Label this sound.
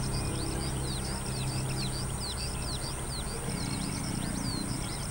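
birds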